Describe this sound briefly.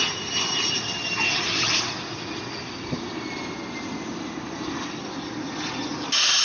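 A small business jet's engines whine as it passes, several tones gliding slowly down in pitch.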